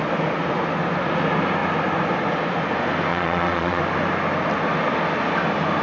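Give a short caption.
Tug's diesel engines running steadily as the tug-barge passes close by, a low even drone.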